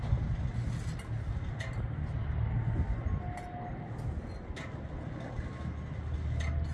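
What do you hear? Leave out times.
Bricklayer's steel trowel tapping on bricks: a handful of sharp, scattered clicks over a steady low rumble.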